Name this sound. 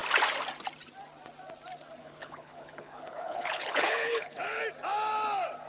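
canoe paddle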